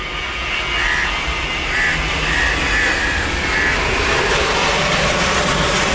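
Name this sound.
crow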